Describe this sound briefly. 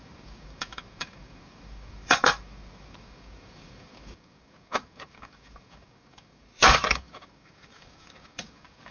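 Polished brass hand warmer handled on a wooden table.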